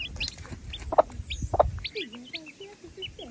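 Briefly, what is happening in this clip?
Baby chicks peeping over and over in short high chirps while the mother hen clucks.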